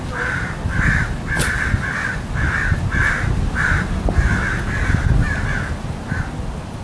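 A bird calling over and over in short caw-like notes, two to three a second, stopping about six and a half seconds in, over a low rumble. A single sharp click comes about one and a half seconds in.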